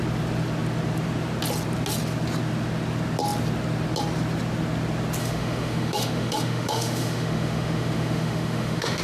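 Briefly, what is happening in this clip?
Dishes and utensils clinking and knocking in short, separate strikes, about nine of them, a couple with a brief ring, over a steady low hum.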